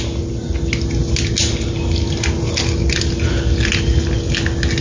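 Raw lobster tail shell crackling and clicking in the hands as it is pried open and the meat lifted out over it, with two sharper cracks about one and a half seconds in. A faint steady hum runs underneath.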